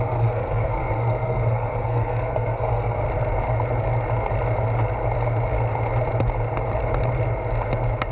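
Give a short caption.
Steady wind rumble and road noise picked up by a handlebar-mounted GoPro on a bicycle moving along a damp road, with a strong low hum that never breaks.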